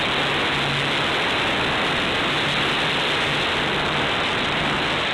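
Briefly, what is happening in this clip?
Loud, steady rush of air over a radio-controlled model airplane's onboard camera in flight, with a faint low engine hum that comes and goes beneath it.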